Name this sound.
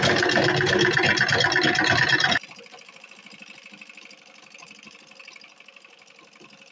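sewing machine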